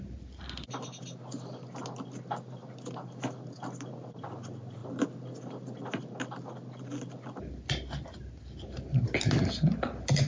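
Small clicks and scratches of a screwdriver tip and fingers working a wick through a hole in a clear plastic housing, growing louder and busier over the last few seconds as the plastic parts are handled.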